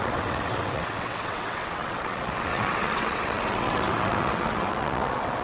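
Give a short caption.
Road traffic noise.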